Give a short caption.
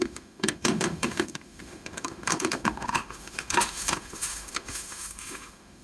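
Hands handling silicone and plastic craft pieces over a glass dish.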